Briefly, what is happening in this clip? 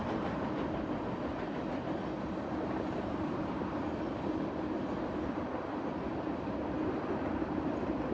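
Freight train cars rolling along the track.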